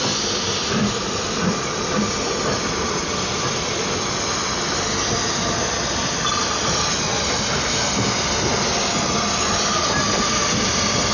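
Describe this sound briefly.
LNER K4 2-6-0 steam locomotive No 61994 'The Great Marquess' coasting slowly into a platform and drawing to a stand. A steady hiss of steam grows louder as it comes near.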